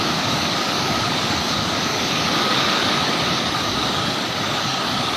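Floodwater pouring through the open sluice gates of a canal regulator and churning in the channel below: a steady, even rush of turbulent water.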